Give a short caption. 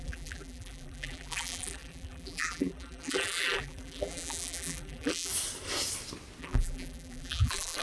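Close-up chewing and biting of KFC Doritos chicken burgers: irregular crisp crunches of the tortilla chips in the burgers, with chewing between them.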